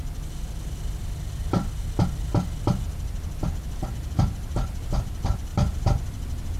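About a dozen sharp, ringing knocks of someone working by hand inside a wooden shelter, starting about two seconds in and coming in an uneven rhythm of two to three a second, over a steady low hum.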